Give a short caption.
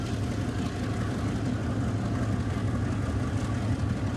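Chinese diesel locomotive's engine running under load as it hauls a heavy freight train, a steady deep throbbing drone. A few short high-pitched rasps from the wheels and wagons come through at times.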